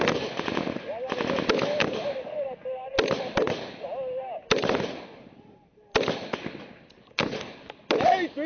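Rifle gunfire in a firefight: about a dozen sharp shots, fired singly and in quick pairs at uneven intervals, each echoing away across open ground. Men's voices call out between the shots.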